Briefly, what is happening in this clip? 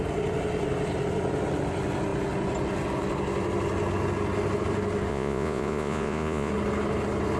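Scania R620's V8 diesel engine heard from inside the cab, pulling under load with an open exhaust.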